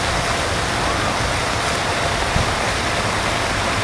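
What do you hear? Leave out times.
Steady wind noise on the microphone.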